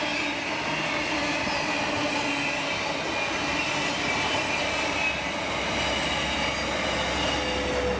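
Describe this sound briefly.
Container freight train passing at speed, its wagons' wheels rumbling over the rails with high squealing tones.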